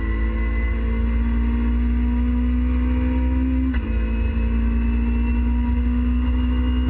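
Race car engine at full throttle inside the cockpit, its pitch climbing as it revs to about 7,500 rpm in third gear. About halfway through there is a quick upshift to fourth with a brief click, the pitch drops, then climbs steadily again.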